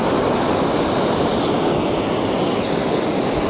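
Steady rushing of sea surf washing on the shore, with some wind.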